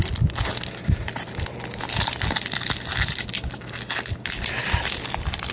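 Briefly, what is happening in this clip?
Foil wrapper of a trading-card booster pack crinkling and tearing as hands twist and pull it open, a dense, uneven crackle. The pack is hard to open.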